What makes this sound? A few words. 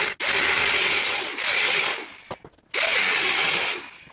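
angle grinder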